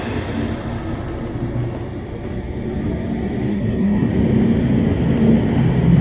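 Inside a Sendai Subway Namboku Line car running between stations: a steady low rumble of wheels on rail and running gear, growing louder in the second half.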